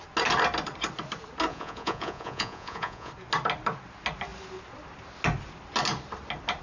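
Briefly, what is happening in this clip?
Hand socket ratchet wrench clicking in short, irregular runs of clicks.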